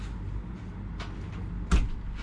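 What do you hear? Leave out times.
Small knocks and clicks of things being handled in a small room.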